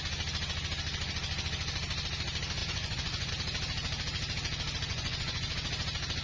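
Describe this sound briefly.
Sawmill running under load as its blade cuts lengthwise through a large, dense log: a steady engine drone with a continuous hiss from the cut.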